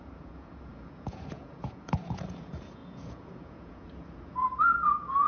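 Alexandrine parakeet whistling a short phrase of several quick upward-sliding notes about four and a half seconds in, after a few sharp clicks around one and a half seconds in.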